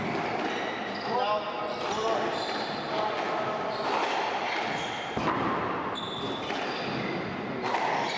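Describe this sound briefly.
Squash rally: the ball is struck by rackets and hits the court walls in a run of sharp knocks that echo in the enclosed court, over murmuring voices.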